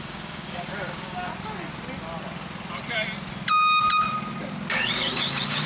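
Heavy machine's engine idling steadily under faint voices. About three and a half seconds in, a horn beeps loudly twice, a long beep then a short one. In the last second a warbling high tone comes in.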